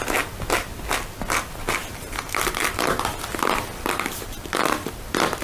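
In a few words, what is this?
hairbrush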